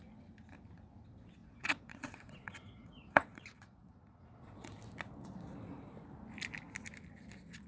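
Stiff paper cards handled and pushed in between a tyre's rubber and an alloy rim: scattered light clicks, taps and scrapes, the sharpest click about three seconds in and a quick run of them near the end.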